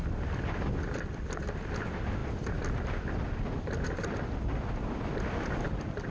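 Ride noise inside a Ford shuttle bus in motion: a steady low rumble of engine and road, with a rush of wind and frequent small rattling clicks.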